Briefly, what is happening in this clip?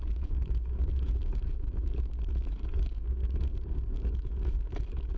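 Mountain bike rolling over a loose gravel track, picked up by an action camera: a steady low rumble of tyres on gravel and wind on the microphone, with small knocks and rattles from the bumps.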